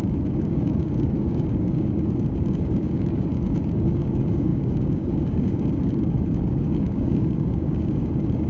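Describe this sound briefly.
Steady low cabin noise inside a Boeing 737-900 in flight, from its CFM56-7B jet engines and the airflow along the fuselage, holding even throughout.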